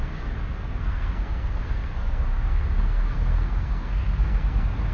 At the temporary sound park exhibition with installation works of students as part of the Fortress Hill project. Here the sound of screams created with the students during the workshop and then arranged for the installation coming out of concrete tube at the park. In the break beween the screams and in the background traffic, birds and city noise.
Soundmap Fortress Hill//: Cetatuia - topographic field recordings, sound art installations and social ambiences